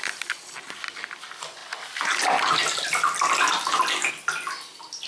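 Water splashing in a bathtub as a soapy puppy is washed by hand: light wet sounds at first, then louder splashing from about two seconds in that eases off near the end.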